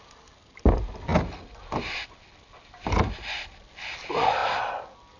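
Irregular dull knocks and bumps around a kayak as the angler handles his rod. The loudest comes about a second in, with a short rushing noise about four and a half seconds in and a cluster of thumps near the end.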